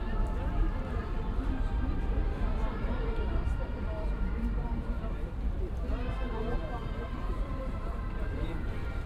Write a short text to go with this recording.
weihnachtsmarkt ambience mit hängenbleibender loop beschallung. geräusche von ständen und zubereitungsautomaten, einem karussel und stimmen, nachmittags, soundmap nrw - weihnachts special - der ganz normale wahnsinn, social ambiences/ listen to the people - in & outdoor nearfield recordings